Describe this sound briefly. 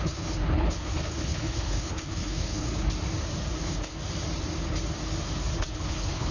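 Gravity-feed paint spray gun hissing steadily as it sprays car paint, its air set to one bar, with a few brief breaks in the spray.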